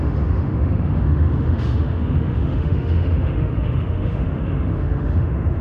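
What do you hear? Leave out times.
Steady low outdoor background rumble.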